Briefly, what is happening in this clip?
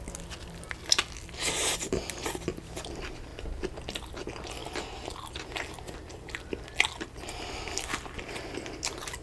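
Close-miked biting and chewing of a nori-wrapped sushi burrito: wet mouth sounds with scattered sharp clicks and crunches throughout.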